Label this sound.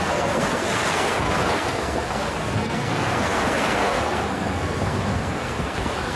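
ocean waves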